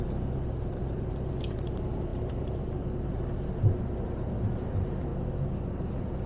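Steady low drone of a lorry at motorway cruising speed heard inside the cab, engine and road noise together, with one soft knock about four seconds in.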